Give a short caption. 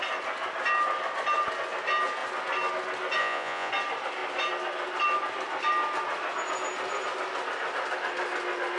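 G-scale model trams and trains running on the track: a steady mechanical running noise with wheel clatter.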